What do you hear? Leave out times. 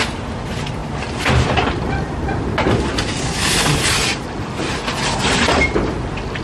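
Boxes, bags and household items being rummaged through and shifted: rustling and scraping.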